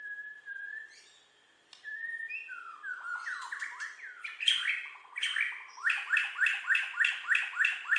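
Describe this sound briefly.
White-rumped shama (Bornean murai batu) singing.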